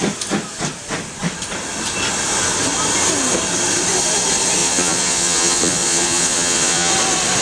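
Steam locomotive No. 1638, a GWR 1600 class pannier tank, pulling away with sharp exhaust beats about three a second that fade out about one and a half seconds in as it passes. Then comes a steady hiss and rumble of the coaches rolling past close by.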